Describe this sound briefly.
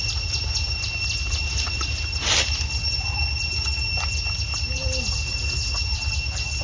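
Steady high-pitched drone of evening insects with a fast pulsing buzz, over a low rumble. A few faint short squeaks come and go.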